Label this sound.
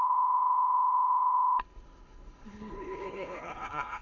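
test tone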